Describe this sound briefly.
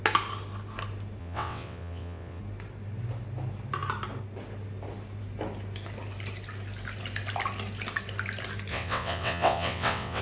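A fork beating eggs, sugar, oil, melted butter and yogurt in a glass bowl. A few scattered clinks come first.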